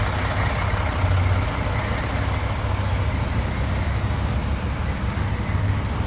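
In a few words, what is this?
truck engine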